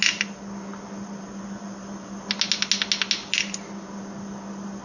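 Light metal clicks from a Briggs & Stratton Vanguard piston and connecting rod being turned over in the hands: a couple of clicks at the start, then a quick run of about eight clicks around the middle. A steady low hum runs underneath.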